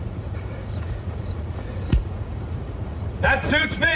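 Gunfire in a shootout: a sharp shot about two seconds in and a louder one about three and a half seconds in. The second is followed at once by a man's wordless cry. Under it all runs the steady hiss and hum of an old film soundtrack.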